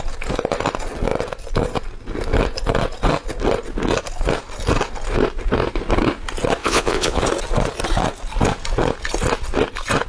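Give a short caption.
Hard ice being bitten and chewed close to the mouth, a continuous run of sharp cracks and crunches as the pieces break between the teeth.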